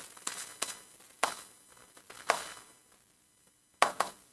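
Stylus tapping and touching the glass of an interactive display screen while writing: about eight faint, irregular light taps.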